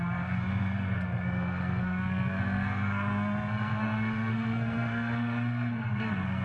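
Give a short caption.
Race-prepared Citroën C2 GT's engine, with Newman cams, heard from inside the cabin at high revs under load.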